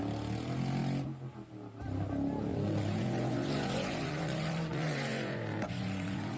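A 4x4 SUV's engine revving hard under load, its pitch climbing and then falling away, with a rushing hiss from the wheels churning through wet mud.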